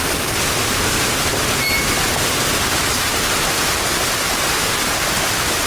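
Steady, even hiss of background noise, with a short high chirp about one and a half seconds in.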